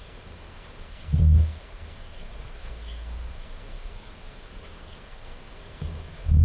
Luttons, UK - podge ... the bull mastiff ... sleeping ... snoring ... again ...
Podge ... the bull mastiff ... sleeping ... snoring ... again ... integral LS 14 mics ... she was seriously distressed ... we thought she might not return from the vets ... she's back with her family and none the worse ... rumble on old girl ... sadly Podge passed away ... 2019/12/28 ... an old and gentle lady ...
Malton, UK, 1 July 2019